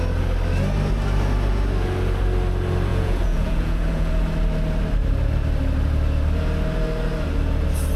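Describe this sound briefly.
Front-loader tractor's engine running steadily while the tractor drives with a round hay bale on its bale grab, with a whine that rises and falls in pitch as it moves.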